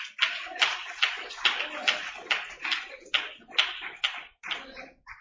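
Congregation clapping in a steady rhythm, about two and a half claps a second, dying away near the end.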